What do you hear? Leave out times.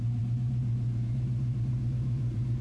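1968 Chevrolet Chevelle's V8 idling steadily with a low, even exhaust rumble, held at idle without revving.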